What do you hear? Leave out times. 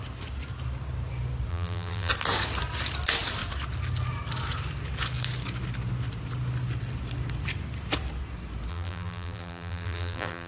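Hands squeezing and stretching a soft slime: sticky crackling and clicking throughout.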